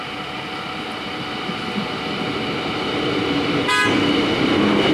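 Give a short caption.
Level-crossing bells ringing steadily as an Arriva GTW diesel railcar approaches.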